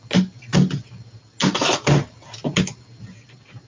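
A quick, irregular series of sharp plastic clicks and taps as trading cards in hard plastic holders are handled and set down on the table. There are about seven, with the loudest near the start and around one and a half seconds in.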